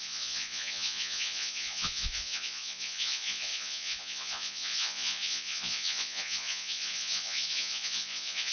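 Spring water trickling and splashing: a fast, irregular patter of small splashes, with a soft low thump about two seconds in.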